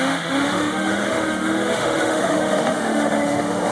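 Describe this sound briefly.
Off-road mud-bogging rig's engine revving hard as it churns through a mud pit.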